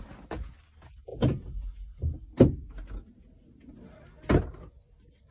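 A series of knocks and thumps inside a van's small interior: three louder knocks spread over a few seconds, with softer bumps between them.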